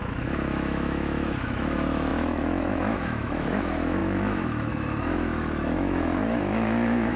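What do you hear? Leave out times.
KTM 350 XC-F dirt bike's single-cylinder four-stroke engine, ridden on a trail. The engine pitch climbs and falls again and again as the rider rolls the throttle on and off.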